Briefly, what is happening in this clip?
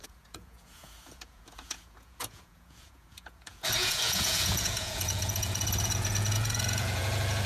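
Citroën 2CV's 602cc air-cooled flat-twin engine on a cold start after two weeks standing: a few faint clicks.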